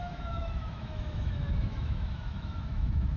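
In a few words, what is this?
electric train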